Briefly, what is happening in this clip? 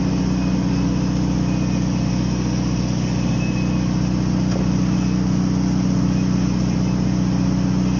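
Automatic girth welding machine and its equipment running a weld pass along a tank shell seam: a steady mechanical hum with several low held tones.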